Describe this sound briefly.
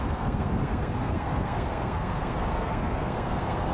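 A car driving steadily: a continuous road and tyre noise with a low rumble, unbroken throughout.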